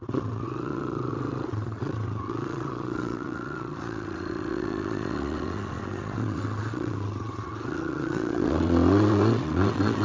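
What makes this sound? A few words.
dirt bike engine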